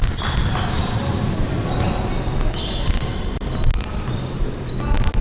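Basketball play on a hardwood gym floor: the ball bouncing and sneakers squeaking as players run the court, over a steady low rumble.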